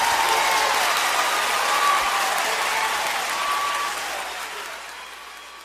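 Audience applause from a live recording, fading out steadily.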